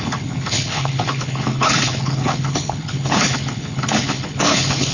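Long-poled egrek sickle cutting at an oil palm frond or fruit bunch high in the tree: about five short, sharp cutting strokes at uneven intervals, coming closer together in the second half.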